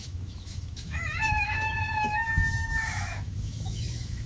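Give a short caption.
Chickens calling.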